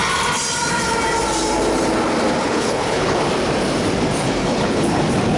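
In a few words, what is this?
freight train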